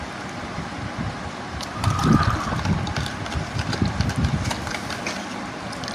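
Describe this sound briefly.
Milk being poured into sugar water in a plastic bowl and stirred with a steel spoon to mix lassi: liquid pouring and splashing.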